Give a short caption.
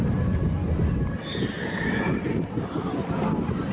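Wind buffeting the camera microphone over open water, with water lapping, from a small boat.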